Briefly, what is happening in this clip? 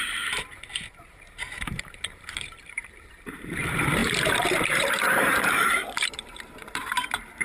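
A scuba diver breathing through a regulator underwater.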